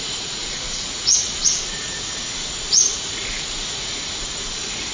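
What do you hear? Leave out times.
Outdoor ambience: a steady, high-pitched insect drone.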